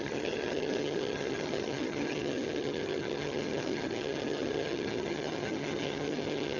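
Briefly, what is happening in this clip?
A long train of passenger coaches rolling past close by without stopping: a steady, loud rumble of steel wheels running on the rails.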